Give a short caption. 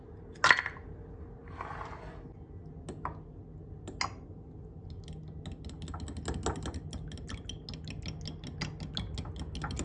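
Eggs being tapped and cracked on the rim of a glass bowl: a series of sharp knocks and shell crackles.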